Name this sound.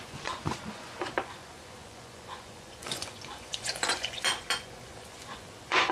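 glassware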